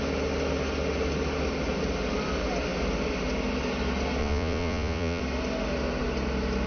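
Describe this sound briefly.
A motor vehicle's engine running steadily while driving along a road, a continuous low drone with road noise.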